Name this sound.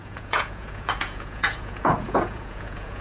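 stirring spoon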